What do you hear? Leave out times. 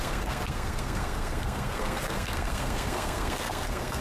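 Bow wave of a container ship rushing and splashing as the hull pushes through river water, with sharper splashes now and then. A low steady hum sits underneath.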